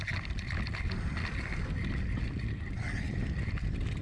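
Mountain bike ridden on a dirt trail: wind rumbling on the handlebar-mounted camera's microphone, with quick irregular clicks and rattles from the bike over the ground.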